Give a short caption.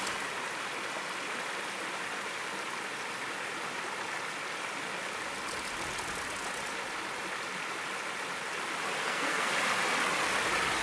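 Running water of a stream, a steady rushing.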